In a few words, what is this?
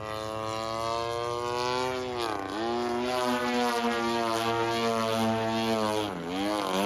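RC plane engine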